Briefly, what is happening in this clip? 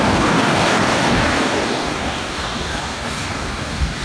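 Ocean surf breaking on a sandy beach.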